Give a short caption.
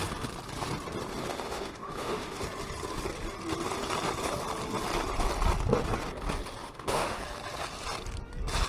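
Aluminium foil crinkling and crumpling as it is folded and scrunched by hand around a potato.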